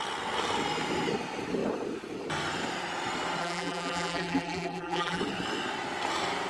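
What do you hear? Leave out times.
Kubota M6040SU tractor's diesel engine running hard under load, its revs rising and falling, while the bogged wheels churn through deep mud and water.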